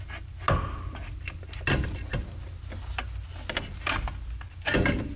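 Brembo six-piston brake caliper being worked off the brake rotor by hand: several sharp metal knocks and clunks over a steady low hum.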